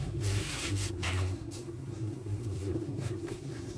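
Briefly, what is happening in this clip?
Kitchen knife cutting through lightly roasted chapatis on a wooden chopping board.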